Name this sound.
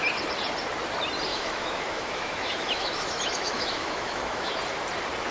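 birds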